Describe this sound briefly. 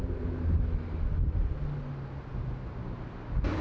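Supercar engines revving and accelerating hard, the engine pitch climbing in several rising sweeps as the revs build through the gears.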